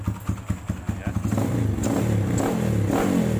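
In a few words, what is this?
motorcycle engine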